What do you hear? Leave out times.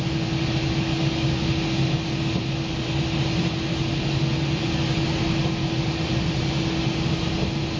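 Airbus A319 cabin noise while taxiing, heard from inside the cabin: the engines at idle give a steady drone with a constant mid-pitched tone over a low hum.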